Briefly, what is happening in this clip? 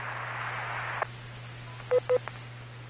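Short touch-tone (DTMF) beeps over a ham radio receiver, the control tones used to operate a remote base station. A steady radio hiss cuts off with a click.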